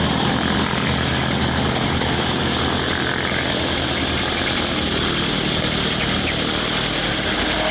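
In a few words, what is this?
tractor engine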